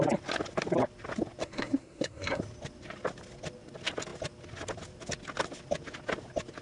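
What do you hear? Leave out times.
Pages of a book being turned by hand on a book scanner's platen.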